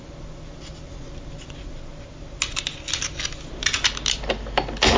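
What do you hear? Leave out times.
Small hard objects being handled by hand.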